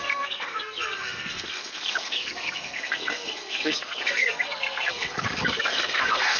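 A flock of chickens clucking, many short calls overlapping, with a louder outburst near the end.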